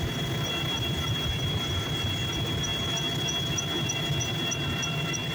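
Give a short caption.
Helicopter engines and rotor heard from inside the cabin as it lifts off and climbs. A dense low rumble runs under several steady high whining tones, with a faint, fast, even ticking high up.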